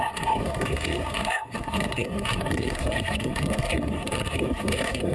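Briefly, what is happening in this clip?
Steady crunching and rattling of a 36-inch Coker unicycle tire rolling fast down a loose gravel trail, picked up close by a camera mounted on the unicycle.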